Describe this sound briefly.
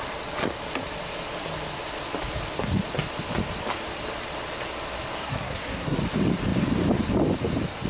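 Subaru Impreza S-GT's turbocharged flat-four engine idling with a few short surges in revs.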